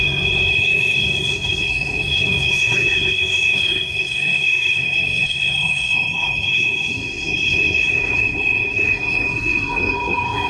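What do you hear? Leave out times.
Empty covered hopper cars of a freight train rolling past, their wheels squealing against the rails in long, steady high-pitched tones as the train turns off onto another line, over the rumble and clatter of the wheels.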